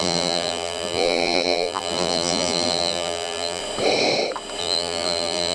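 F-16 cockpit noise over the intercom: a steady rush of engine and air-conditioning airflow, with two breaths into a mask microphone, one about a second in and one about four seconds in.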